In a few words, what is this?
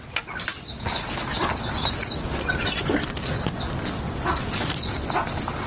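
cleaver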